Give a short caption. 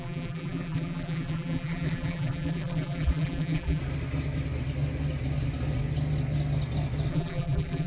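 Boss 302 small-block V8 idling steadily with a deep, even exhaust note.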